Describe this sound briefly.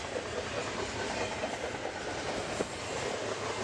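CN freight train's diesel locomotives sounding the horn several times as they approach and pass.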